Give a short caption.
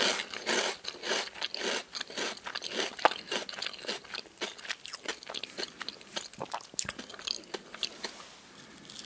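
Potato and purple sweet potato chips crunching close to the microphone.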